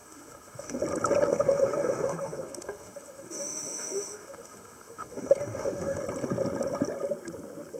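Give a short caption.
A scuba diver breathing through a regulator underwater: a short hiss on each inhalation.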